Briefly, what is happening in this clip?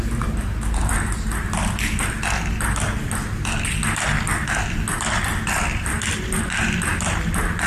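Table tennis balls clicking at uneven intervals as they bounce on tables and are struck by paddles in a sports hall.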